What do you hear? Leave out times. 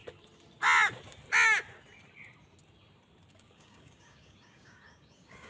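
House crows cawing.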